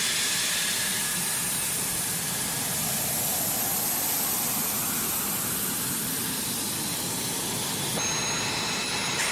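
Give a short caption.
Fighter jet turbine engines whining on a flight line, with the sound changing abruptly several times.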